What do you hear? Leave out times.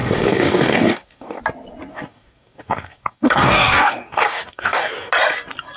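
A person eating spicy instant ramen, with chewing and slurping mouth noises in irregular bursts and utensils knocking against the bowl now and then.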